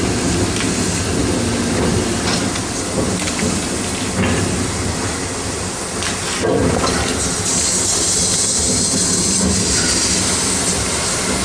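Steam locomotive moving slowly, hissing steam, with scattered metallic clanks; the loudest clank comes about six seconds in, followed by a stronger high steam hiss for about three seconds.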